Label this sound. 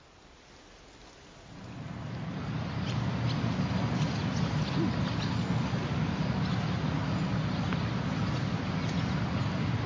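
ambience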